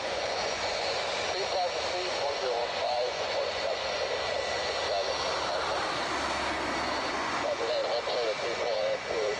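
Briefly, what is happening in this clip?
Boeing 757-200's Rolls-Royce RB211-535E4B turbofan engines running at low taxi thrust as the airliner rolls slowly onto the runway: a steady roar with a high whine.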